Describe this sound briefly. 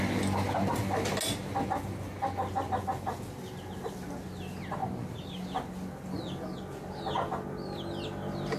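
Metal clicks and clinks of wrenches on the motorcycle's side-mirror mount.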